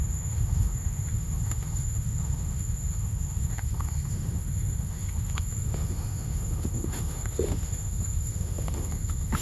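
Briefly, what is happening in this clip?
A macaque biting and chewing a ripe green mango, small wet clicks and crunches scattered through. Under it is a steady low rumble and a constant high-pitched whine.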